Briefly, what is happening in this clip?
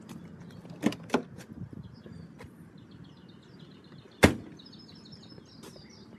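Birds chirping in a run of short high notes over faint outdoor noise.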